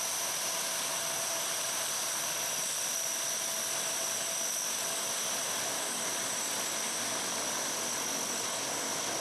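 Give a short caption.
Four Allison T56 turboprop engines of a Lockheed C-130H Hercules running as it taxis past close by: a steady, loud propeller drone with a high-pitched turbine whine over it.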